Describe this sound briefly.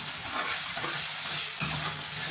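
Flat metal spatula scraping and stirring thick spiced gravy around a kadhai, over a steady sizzle.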